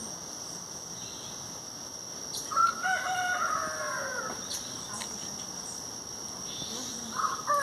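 Rooster crowing twice, once about two seconds in and again near the end, each crow lasting under two seconds. A steady high insect drone runs underneath.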